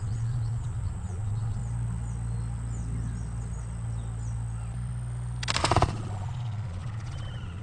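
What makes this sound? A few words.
slingshot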